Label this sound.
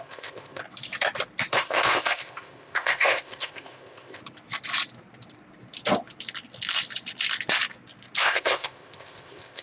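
card wrapper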